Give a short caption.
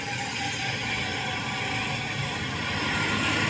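Diesel engine of a Kubota DC-series rice combine harvester running steadily and loudly close by.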